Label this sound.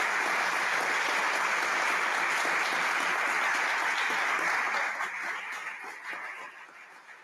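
applause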